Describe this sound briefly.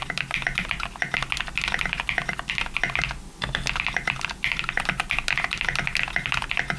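Steady typing on a TX60 custom mechanical keyboard with a brass plate, lubed linear switches (Kailh Pro Berry stems in MX Black housings) and SA-profile keycaps: dense, rapid keystrokes with a few short pauses.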